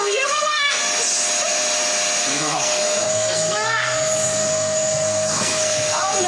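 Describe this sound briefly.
A household vacuum cleaner running, its motor whine holding one steady pitch throughout.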